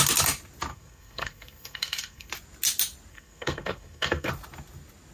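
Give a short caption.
Screwdriver tightening the screws of a laptop's plastic back panel: scattered light clicks and taps.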